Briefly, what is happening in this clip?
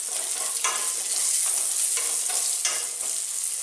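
Whole spices, nuts, onion and garlic sizzling in a little hot oil in a kadai as a steady hiss, being stirred and scraped with a wooden spatula, with many small clicks throughout. They are being lightly fried, not browned hard.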